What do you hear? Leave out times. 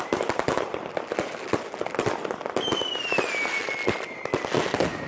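Eight battery firework cakes firing at once: a dense, unbroken crackle of bangs and pops. About six long whistles, each falling in pitch, cut through it.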